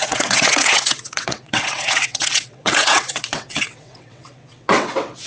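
Hockey card pack wrappers being torn open and crinkled, in several short bursts with a brief lull about four seconds in.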